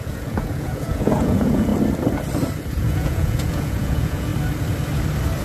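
Car engine running as the sedan creeps slowly across an icy parking lot to re-park, a steady low rumble close by.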